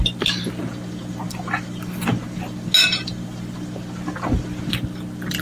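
A fork clinking against a bowl while eating, a few light clicks and one sharp clink about two and a half seconds in, over a steady low hum.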